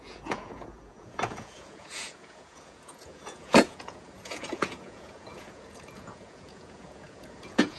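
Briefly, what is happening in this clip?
Scattered clinks and knocks of enamel teapots and a china bowl being handled as tea is poured.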